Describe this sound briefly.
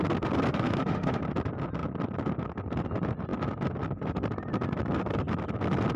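Wind rushing over the microphone and road noise from a car driving along, a steady loud rush with crackling buffets and a faint steady whine.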